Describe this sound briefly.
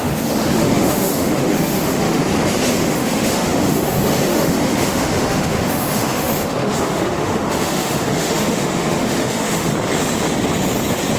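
Passenger train's wheels running on the rails as it crosses a steel truss bridge, a loud steady noise with no break.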